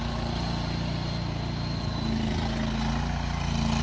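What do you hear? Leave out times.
Honda GX690 V-twin gas engine of a Cougar CG823 stand-on tracked mini skid steer loader running steadily while the machine drives and works its bucket.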